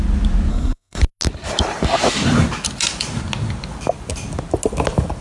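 Handling noise of a phone as it is switched to its other camera. The sound cuts out completely for a moment about half a second in, followed by a sharp click, then scattered light taps and clicks of fingers on the phone.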